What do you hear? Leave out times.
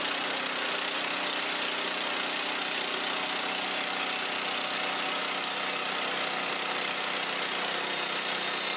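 Woodland Mills HM130 portable bandsaw mill running steadily, its gas engine driving the band blade through a shagbark hickory log as the head is pushed along the cut.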